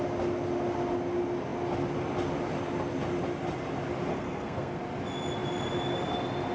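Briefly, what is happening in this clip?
Electric passenger train rolling slowly past on the tracks: a steady rumble of wheels on rail with a constant hum.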